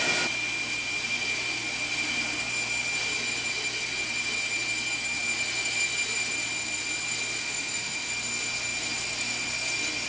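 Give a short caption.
Vertical bandsaw running and cutting aluminium flat bar, a steady machine noise with the blade hissing through the metal.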